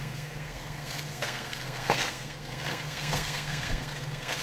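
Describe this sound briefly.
Saree fabric being flung open and spread out, swishing and rustling in several quick sweeps.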